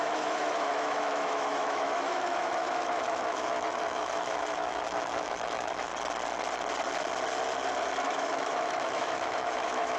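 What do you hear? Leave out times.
Suzuki RMX250S single-cylinder two-stroke dirt bike engine running steadily under way, its pitch wavering slightly with the throttle, over a steady rush of wind and road noise.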